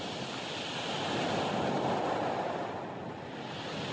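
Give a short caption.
Ocean surf breaking and washing up a cobble beach.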